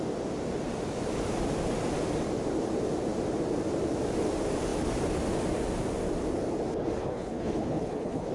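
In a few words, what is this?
wind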